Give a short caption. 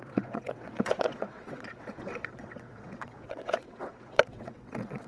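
Footsteps and gear rustling, with scattered light clicks.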